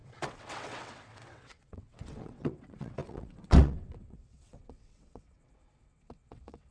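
A car door slams shut with a heavy thunk about three and a half seconds in, after a run of knocks and shuffling steps. A few light clicks and taps follow from inside the car.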